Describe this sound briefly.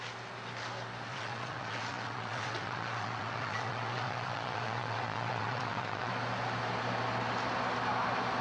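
Fire engine running steadily, pumping water to hose lines.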